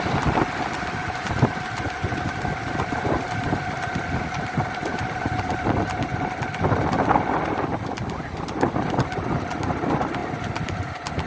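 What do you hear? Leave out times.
Engine of a vehicle travelling along the road at a steady speed.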